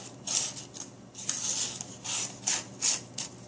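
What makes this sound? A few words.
knife cutting paper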